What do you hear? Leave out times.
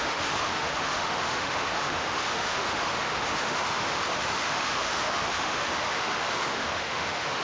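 Steady wind rush on the microphone of a camera riding on a moving vehicle at road speed, covering most other sound.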